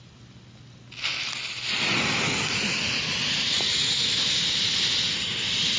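Homemade potassium nitrate and sugar smoke bomb catching about a second in, then hissing steadily as it jets out smoke.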